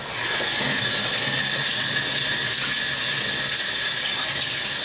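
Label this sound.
water tap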